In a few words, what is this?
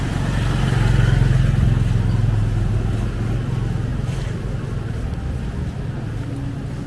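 motor vehicle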